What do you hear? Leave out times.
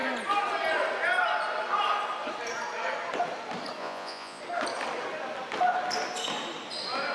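Voices calling out across an echoing gymnasium during a youth basketball game, over the bounce of a basketball on the wooden court floor.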